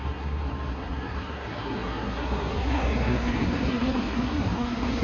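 Street traffic, with a vehicle's engine and tyre noise growing louder through the second half as it approaches.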